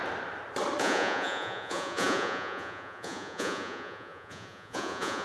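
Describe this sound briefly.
Squash rally.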